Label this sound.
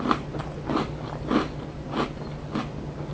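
chewing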